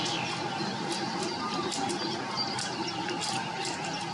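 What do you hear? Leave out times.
Water vole gnawing through a reed stem.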